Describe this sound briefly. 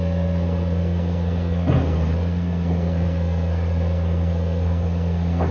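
A 2005 New Holland LS160 skid steer's diesel engine running steadily and smoothly while the machine drives and turns. It is louder.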